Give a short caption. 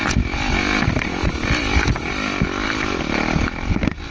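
Yamaha dirt bike engine running on a rough trail, heard close up from the bike.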